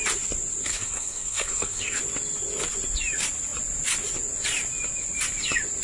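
Insects droning steadily at a high pitch, with short high falling chirps about once a second and scattered light clicks.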